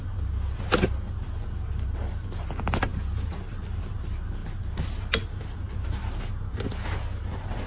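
Soft handling sounds of a plastic fashion doll and a satin doll dress being fitted onto it: a few light clicks and rustles over a steady low hum.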